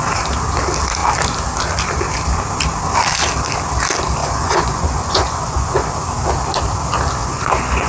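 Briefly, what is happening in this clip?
A person biting and chewing crunchy fresh leafy vegetables: scattered short crunches and mouth clicks.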